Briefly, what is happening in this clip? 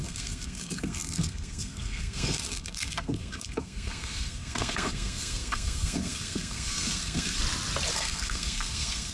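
Gill net being hauled by hand into a small fishing boat: scattered knocks and taps against the boat.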